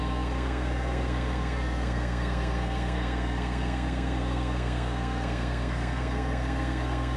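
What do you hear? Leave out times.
An engine running steadily at an even speed: a low, unchanging drone.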